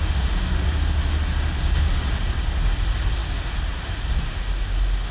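Boat under way: a steady low rumble of engine and hull noise mixed with rushing wind buffeting the microphone.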